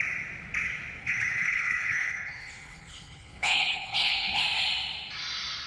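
Recorded forest wildlife sounds. A run of short buzzy calls with sudden starts, about two a second, gives way about three and a half seconds in to a louder call, then to a steady high hiss like an insect chorus from about five seconds on.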